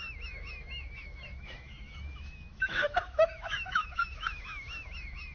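A very high-pitched, trilling giggle that wavers quickly up and down, heard twice: a second run starts about two and a half seconds in.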